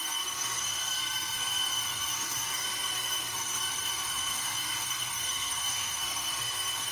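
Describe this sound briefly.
Electric mini food chopper's motor running at a steady high whine while chopping tomatoes.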